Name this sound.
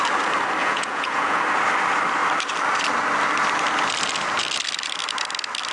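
siren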